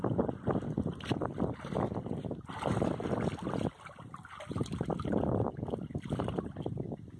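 Water splashing from swimming strokes and kicks in a small above-ground frame pool, in irregular bursts with a short lull about four seconds in.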